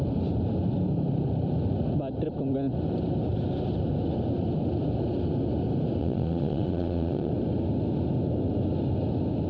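Yamaha YTX 125 single-cylinder four-stroke motorcycle engine running steadily at road speed, mixed with the rush of riding wind. The sound dips briefly a little past two seconds in, then carries on steadily.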